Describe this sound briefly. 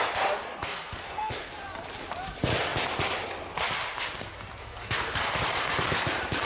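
Small-arms fire from soldiers' rifles.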